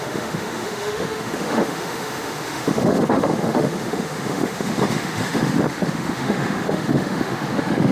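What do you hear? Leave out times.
Fishing boat's engine running steadily under way.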